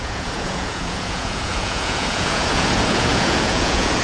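Surf breaking and washing up the sand, swelling about one and a half seconds in, with wind rumbling on the microphone.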